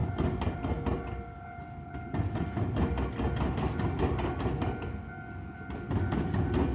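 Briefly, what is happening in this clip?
Iyotetsu 3000-series electric train, ex-Keio Inokashira Line cars, crossing the tram line's diamond crossing.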